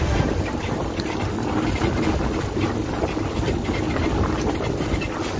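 Steady low rumble of a dog-team rig rolling over a dirt trail behind six running huskies, with wind on the phone's microphone and faint scattered clicks.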